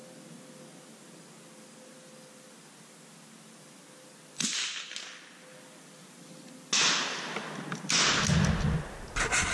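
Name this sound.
rifle shot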